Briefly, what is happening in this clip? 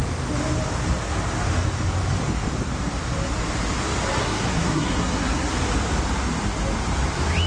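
Steady low rumble of wind buffeting the microphone, mixed with the wash of street traffic.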